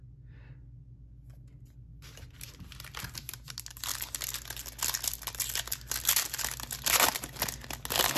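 Foil wrapper of a 2022 Panini Capstone baseball card pack crinkling and being torn open by hand. It starts about two seconds in and is loudest near the end.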